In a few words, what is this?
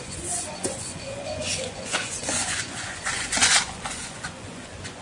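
paper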